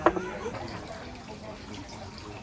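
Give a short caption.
People talking at an outdoor café table.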